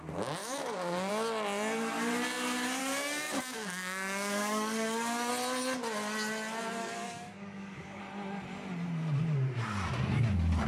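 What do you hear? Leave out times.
Rally car engines run hard as several cars pass one after another, the pitch climbing and dropping at each gear change.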